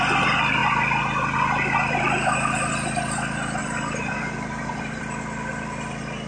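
John Deere riding lawn mower's engine running steadily as the mower drives across the grass, growing fainter as it moves away.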